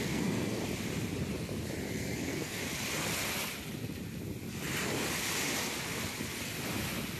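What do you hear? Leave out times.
Choppy ocean surf breaking and washing in the shallows close by, with wind rushing over the microphone.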